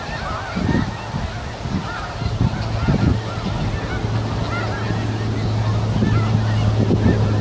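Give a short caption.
A large flock of snow geese calling, a dense, continuous chorus of overlapping honks.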